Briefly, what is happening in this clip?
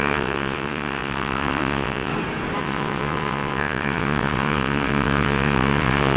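Motorcycle engines running on a group ride, several pitches shifting up and down as the bikes change speed, over steady road and wind noise.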